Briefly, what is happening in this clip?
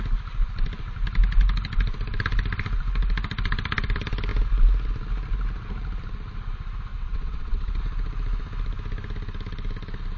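Royal Enfield motorcycle engine running at low speed, recorded from on board the bike as it rides a rough dirt track, the level rising and falling unevenly over the bumps.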